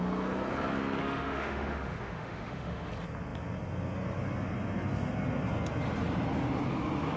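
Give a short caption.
Off-road 4x4 engines revving under load as mud-covered vehicles churn past through mud and grass, one after another.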